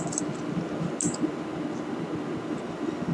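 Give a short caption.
Light, sharp clicks from a metal tube e-cigarette mod being handled and turned over in the hands, about a dozen at irregular intervals, over a faint steady low hum.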